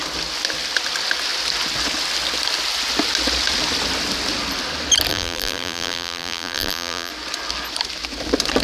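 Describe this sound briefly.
Mountain bike running down a dirt forest trail: the tyres rolling and crunching over dirt and leaf litter, with frequent sharp rattles and knocks from the bike as it hits roots and rocks.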